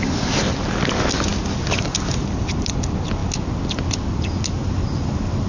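Small sharp clicks of fingers handling a tiny ice-fishing hook and bloodworm bait, about eight of them, scattered over a steady low outdoor rumble.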